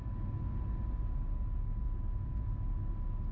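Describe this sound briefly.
Cabin noise inside an Airbus A350-900 during descent.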